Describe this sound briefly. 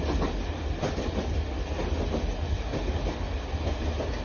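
O-scale electric model trains running on sectional track, wheels clicking over the rail joints with a steady hum.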